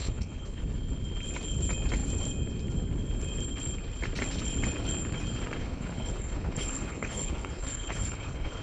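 Mountain bike riding fast down a dirt and rocky trail, heard from a camera mounted on the bike: tyres crunching over dirt and stones, and the bike rattling and clattering over bumps, under a steady wind rumble on the microphone. A faint high whine comes and goes.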